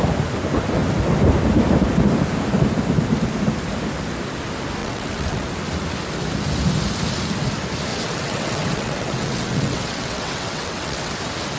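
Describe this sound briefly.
Steady rain with rolls of thunder.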